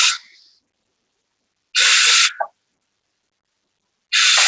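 A woman's breaths under exertion, hard and hissing: three short breaths about two seconds apart, each about half a second long, as she works through single-leg glute bridge lifts.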